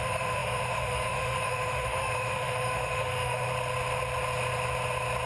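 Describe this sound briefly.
Honda CBR1000RR Fireblade's inline-four engine running at a steady speed while cruising, with a constant rush of road and wind noise.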